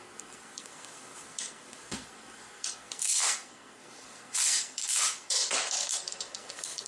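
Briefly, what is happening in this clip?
11.5-inch AR-15 short-barrelled rifle being handled.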